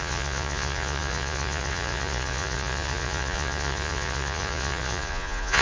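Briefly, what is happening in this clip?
Small tractor engine running with a steady low putter.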